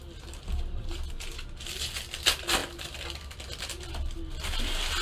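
Foil wrapper of a baseball card pack crinkling and tearing as it is pulled open by hand, with sharp crackles about a half and two and a half seconds in and a denser rustle near the end.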